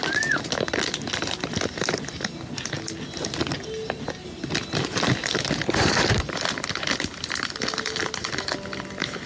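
Crinkling and crackling of plastic packaging being handled, with a louder rustle a little after five and a half seconds in.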